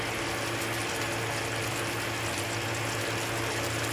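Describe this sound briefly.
Coconut-milk stew of shrimp, pumpkin and string beans simmering in a pan, a steady bubbling hiss over a constant low hum.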